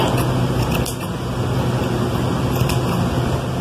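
Scissors snipping through a yarn pompom to trim it round: a few faint, separate snips, the clearest about a second in.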